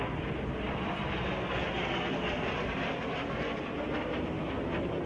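Jet aircraft flying past, its engine a loud, steady rushing noise that swells slightly in the middle.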